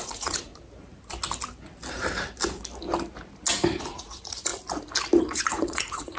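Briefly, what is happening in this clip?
Close-up sounds of a man eating rice and egg curry by hand: chewing and mouth noises, with many irregular short wet clicks.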